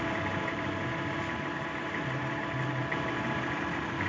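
Forklift engine running steadily as it lifts and positions a generator set, an even mechanical hum.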